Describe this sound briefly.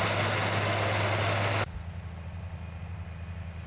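Big Ford tractors' diesel engines working steadily as they pull cultivators through the field.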